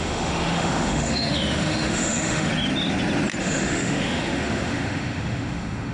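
Forest ambience: a rushing noise that swells and then fades, with small birds chirping high over it now and then and one sharp click about three and a half seconds in.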